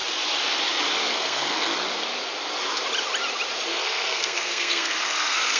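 Heavy Volvo flatbed truck with a loading crane driving up and passing close, its engine and tyre noise swelling to a peak as it draws alongside near the end, with a few short high squeaks.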